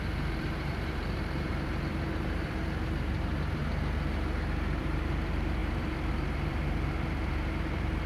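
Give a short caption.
Diesel engine of a semi-truck tractor running steadily at low speed while it backs a double-trailer road train.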